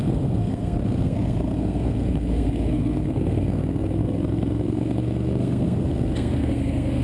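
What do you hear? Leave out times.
Motorcycle engine running at road speed, heard from on board the bike, its pitch drifting slightly up and down with the throttle, over a heavy low rumble of wind.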